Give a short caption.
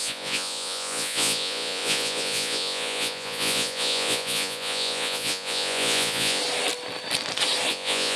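Vacuum cleaner running steadily with a crevice-tool nozzle, sucking dried beans and seeds off carpet. The beans clatter and crunch up the nozzle in many quick, irregular clicks over the steady motor whine.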